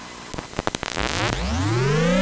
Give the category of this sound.
Soundscapes > Other